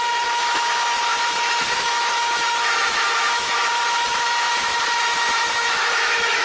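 Protest crowd blowing horns in a loud, steady blare of several held tones, over the general noise of the crowd.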